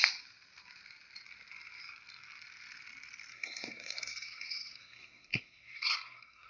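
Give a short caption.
A small battery-powered light-up toy car running along a flexible plastic Magic Tracks track, with a steady high-pitched whir and rattle. A few short knocks and one duller thump come in between.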